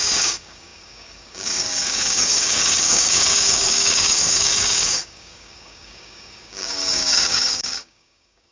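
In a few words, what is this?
engraving drill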